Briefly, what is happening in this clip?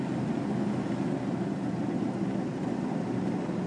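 Van's RV-9 light aircraft's piston engine and propeller running steadily.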